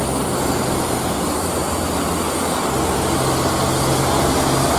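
Diesel engine of a loaded container truck pulling slowly up a steep grade: a steady low drone that grows gradually louder as the truck approaches.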